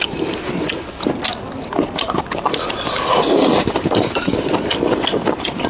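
Close-up eating sounds: people chewing and biting food taken with chopsticks from porcelain bowls, with many light clicks and a louder bite about three seconds in.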